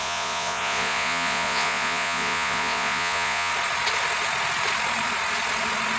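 Paint spray gun hissing steadily over the hum of its running air compressor, the hiss growing stronger about half a second in as the spraying picks up.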